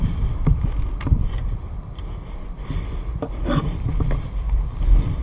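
Wind buffeting the body-worn camera's microphone as a low, steady rumble, with clothing and gear rustling and a few sharp clicks.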